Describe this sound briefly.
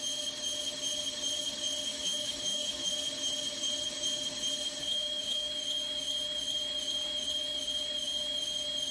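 Carbide insert turning a ductile iron roll on a Hankook CNC lathe: a steady high-pitched squeal from the cut with a rapid pulsing waver, over the lathe's lower running hum.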